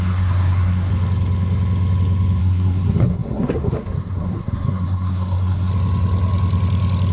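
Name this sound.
aircraft engine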